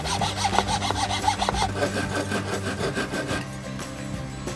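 Hand saw cutting into oak in quick back-and-forth strokes, about four a second, stopping about three and a half seconds in.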